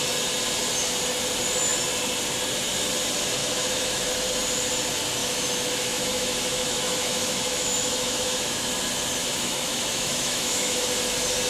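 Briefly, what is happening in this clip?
Inline PCB cleaning machine running: a steady, loud hiss of its pumps and wash section, with a steady hum underneath.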